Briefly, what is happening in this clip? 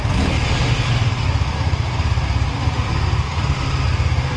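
Yezdi Scrambler's single-cylinder, dual-exhaust engine running with a deep, steady exhaust note.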